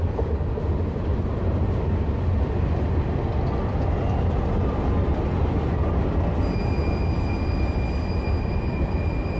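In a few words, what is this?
freight train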